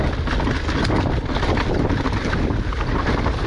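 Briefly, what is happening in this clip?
Rocky Mountain Altitude Powerplay electric mountain bike descending a rocky trail at speed: constant wind buffeting on the camera microphone over a busy clatter of tyres, chain and suspension hitting rocks.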